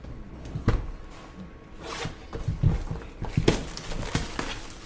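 A sealed cardboard trading-card box being picked up and its wrapper torn open: scattered knocks and taps, with a rustle of plastic about two seconds in.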